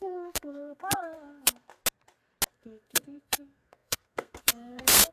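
Choppy, glitching phone recording: fragments of a child's voice cut up by many sharp clicks, two short loud crackles near the start and near the end, and brief dropouts to silence.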